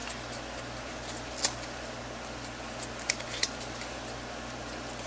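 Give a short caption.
Paper sticker being peeled from its backing and handled, giving a few faint crinkles and short sharp clicks over a steady low hum.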